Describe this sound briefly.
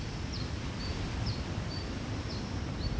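Outdoor ambience.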